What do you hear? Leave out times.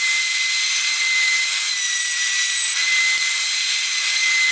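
Table-mounted wood router running at high speed with a steady high whine, dipping slightly in pitch a few times as a board is pushed across the bit to cut a 3/16-inch partition groove.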